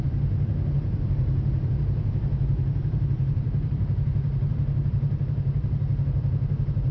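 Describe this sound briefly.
Yamaha MT-03 motorcycle engine idling steadily.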